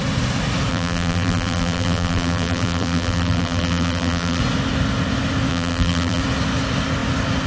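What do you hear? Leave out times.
Case IH combine harvesting soybeans, its engine and threshing machinery running steadily with an even hum.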